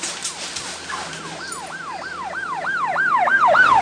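Emergency-vehicle siren in a fast yelp, each sweep rising and falling, about three a second, growing louder toward the end as if approaching.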